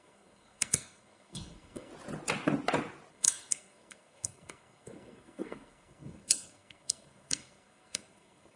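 Ring magnets and steel balls clicking and clinking as they snap together under the fingers while a magnetic ball structure is assembled by hand. About ten sharp, irregularly spaced clicks, with softer handling rustle between them in the first half.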